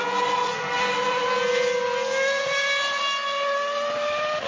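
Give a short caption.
Racing car engine accelerating hard through the gears, starting abruptly.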